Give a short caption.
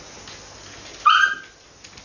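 Welsh Corgi puppies yapping.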